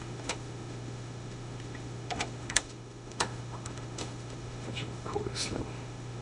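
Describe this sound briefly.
Scattered sharp plastic clicks and rattles of network cables and RJ45 plugs being handled at the back of a rack of routers.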